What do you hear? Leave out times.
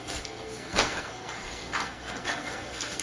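Scattered light clicks and knocks of things being handled in a small room.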